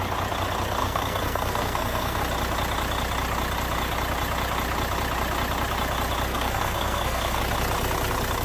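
Caterpillar C-12 inline-six diesel of a Kenworth T2000 truck idling steadily and quietly.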